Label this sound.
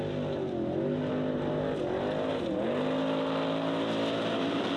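race car engine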